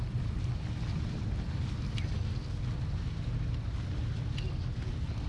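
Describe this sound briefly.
Steady wind buffeting the microphone over the rush of water and spray along the hulls of a Hobie 16 catamaran sailing fast.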